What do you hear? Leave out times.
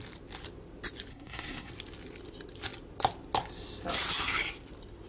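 Metal utensil scraping and clinking against a stainless steel mixing bowl while stirring a mayonnaise-dressed pasta salad, in short irregular strokes.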